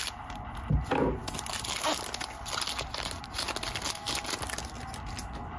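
Crinkly plastic-foil wrapper of a Panini Mosaic trading-card pack being crumpled and torn open by hand, a dense run of crackles with a louder thump about half a second in, dying down over the last couple of seconds.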